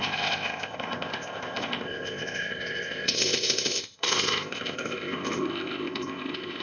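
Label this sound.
marbles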